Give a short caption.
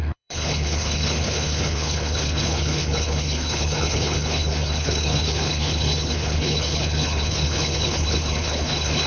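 Passenger train rolling past a platform, with a steady low diesel engine drone.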